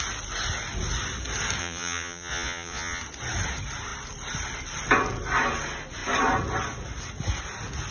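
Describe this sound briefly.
A scouring pad scrubbed back and forth across the wet steel top of a Blackstone flat-top griddle, a steady rough rubbing.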